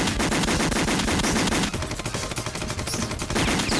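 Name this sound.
machine gun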